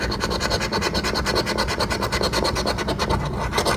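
A coin scratching the coating off a Cash Blast scratch-off lottery ticket in rapid, even strokes, about ten a second.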